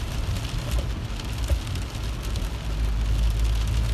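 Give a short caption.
Rain falling on a car's windshield and roof, heard from inside the cabin while driving, with many small drop ticks over the steady low rumble of the engine and tyres on wet road.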